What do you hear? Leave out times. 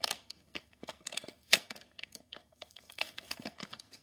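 Crinkly plastic toy packaging being crumpled and torn open by hand.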